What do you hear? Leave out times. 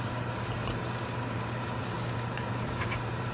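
Freshly baked, still-hot cheddar quiche sizzling in its dish, with a soft hiss and scattered small crackles, over a steady low hum.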